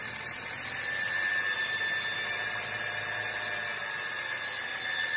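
BMW N53 straight-six engine running with a steady high-pitched whistle over its noise. The whistle is the symptom of a torn crankcase ventilation membrane in the valve cover drawing in false air.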